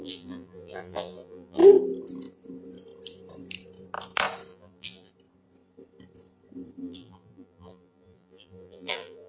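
Close-up eating sounds: chewing, lip smacks and scattered small clicks as food is handled and eaten by hand, with a brief vocal sound from the eater about one and a half seconds in.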